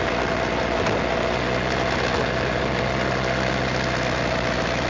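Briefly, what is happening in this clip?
Dallara 392 single-seater's VW four-cylinder racing engine.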